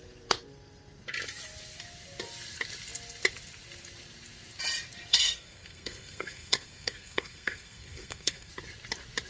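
Minced garlic dropped into hot oil in a wok and sizzling; the sizzle starts suddenly about one and a half seconds in, with louder bursts a few seconds later. Wooden chopsticks click and scrape on the wok as the garlic is stirred.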